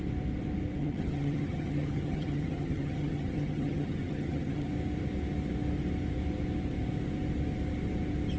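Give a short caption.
Boeing 787-8 Dreamliner jet engine and airflow heard inside the passenger cabin by a window over the wing: a loud, steady drone with a held hum running through it.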